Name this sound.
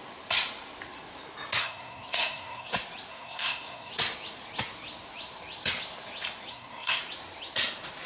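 hoe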